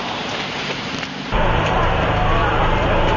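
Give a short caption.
Rainy outdoor street ambience: a steady hiss of rain and wet pavement.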